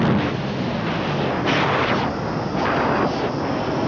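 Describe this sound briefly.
Bajaj Pulsar N150's 150cc air-cooled single-cylinder engine running hard at high revs at highway speed, mixed with wind rushing over the microphone.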